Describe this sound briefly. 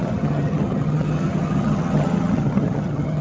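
Snowmobile engine running steadily at trail cruising speed.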